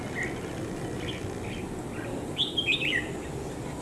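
Red-whiskered bulbuls calling: a few short, high chirps, with a quick run of notes about three seconds in.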